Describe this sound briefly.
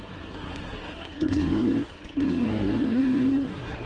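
GasGas EX250 two-stroke dirt bike engine under a rider's constantly changing throttle.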